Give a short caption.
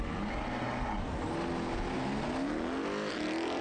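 Drag-racing cars launching off the line, their engines revving up in stepped rising pitch through the gears, heard as three short cuts one after another.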